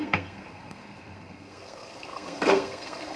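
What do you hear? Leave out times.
Thick beef curry bubbling and simmering in a nonstick pot, with a spatula stirring it and knocking sharply against the pot several times.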